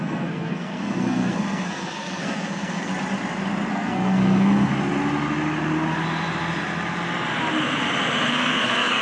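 1956 Mack B pumper fire truck's engine running as it drives off across the intersection, its pitch shifting up and down and loudest about halfway through. Toward the end a broad hiss of tyres from passing traffic grows.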